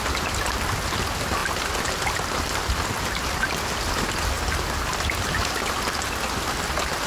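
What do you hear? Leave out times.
Light rain pattering on wet tarmac: a steady hiss dotted with many small drop ticks, over a low rumble.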